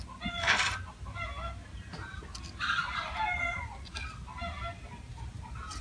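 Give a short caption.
Chickens clucking over and over in short calls.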